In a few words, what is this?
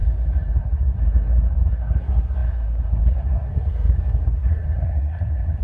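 diesel locomotive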